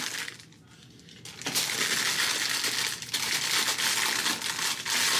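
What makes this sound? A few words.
handling noise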